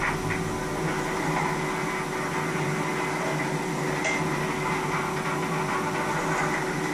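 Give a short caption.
Cooking at a stovetop.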